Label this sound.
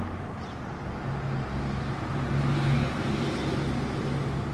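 truck engine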